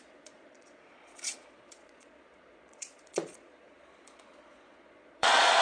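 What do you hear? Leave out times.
A steel pick tool scratching and scraping at the plastic hub of a PC case fan in short, separate strokes.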